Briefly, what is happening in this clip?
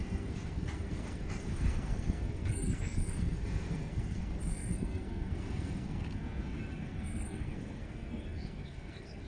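Freight train of covered goods wagons rolling past.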